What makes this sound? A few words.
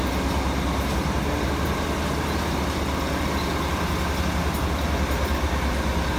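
truck engine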